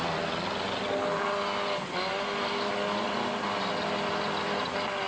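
Engines of several demolition derby cars running and revving at once, their pitches rising and falling over one another.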